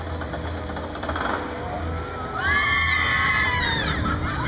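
Riders on a dive roller coaster screaming together as the train plunges down the vertical drop, the screams breaking out about two and a half seconds in and fading a second or so later. Under it a low steady hum.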